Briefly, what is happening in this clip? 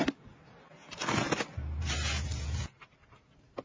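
A few sharp knocks and clicks.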